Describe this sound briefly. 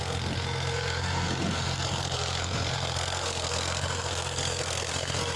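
Ghazi tractor's diesel engine running steadily under load while pulling a rotary tiller through the soil.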